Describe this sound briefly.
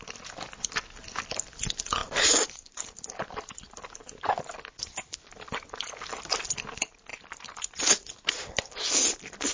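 Close-miked eating of jajangmyeon (Korean black bean noodles): wet slurping and chewing of thick sauced noodles in irregular bursts.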